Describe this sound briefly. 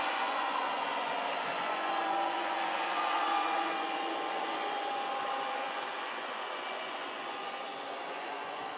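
Turbine-powered RC scale AS-332 Super Puma helicopter model in flight, its JetCat SPH-5 turboshaft giving a steady hissing whine over the rotor noise.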